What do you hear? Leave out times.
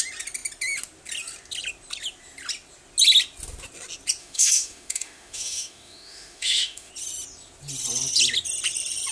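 Budgerigars chattering.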